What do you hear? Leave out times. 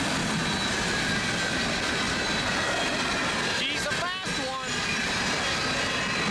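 Union Pacific diesel locomotive's air horn sounding at a grade crossing.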